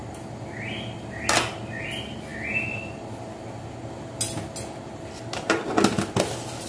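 Spoon scooping sugar from a jar, with sharp clinks and a cluster of clatter from the jar and its lid in the second half. Four short rising chirps sound about a second in.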